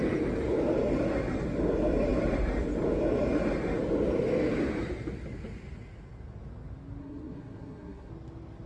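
Electric multiple-unit passenger train passing close by, its wheels running over the rails with a rumble that swells and dips as the bogies go past, then dies away about five seconds in. Near the end a low steady hum rises briefly in pitch and then holds.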